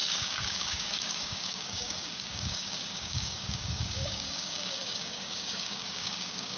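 Beef curry bubbling in a large aluminium degh over a wood fire: a steady sizzling hiss of the simmering liquid.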